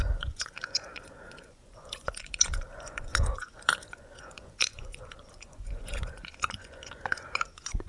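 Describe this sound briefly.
Close-miked ASMR mouth sounds: many quick clicks, with a few low thuds.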